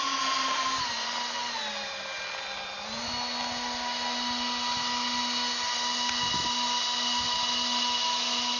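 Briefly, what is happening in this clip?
Twin electric ducted fans (EDF 6904 units on HET 2W-20 brushless motors) of a radio-controlled Boeing 737-700 model airliner spooling up and running with a steady whine.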